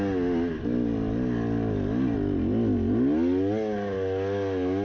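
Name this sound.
dirt bike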